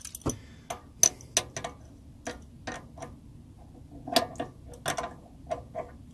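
Irregular sharp metallic clicks and clinks, some in quick clusters, from a ratchet spanner and an adjustable spanner working two nuts jammed together on a mini lathe's tool-post stud.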